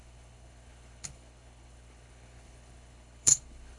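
Casino chips clicking as they are set down and stacked on the craps layout: a faint click about a second in and a sharper, ringing click near the end, over a low steady hum.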